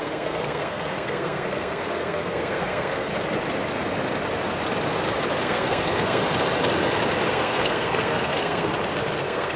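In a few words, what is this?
model train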